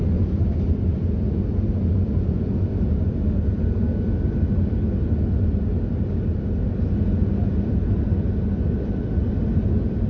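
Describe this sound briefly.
Cabin sound of a PAZ 320414 city bus under way: a steady low engine and road rumble.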